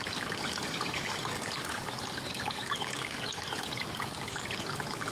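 Rainwater running and trickling in a shallow sheet over wet pavement, with a steady dense patter of small drips and splashes.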